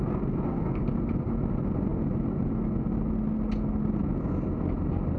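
Steady engine and road noise of a vehicle driving, heard from on board, with a humming tone held through the middle.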